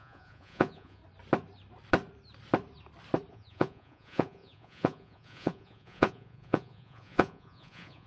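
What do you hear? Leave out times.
Cleaver slicing cabbage on a wooden chopping board.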